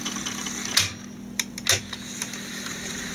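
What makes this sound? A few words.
tape recorder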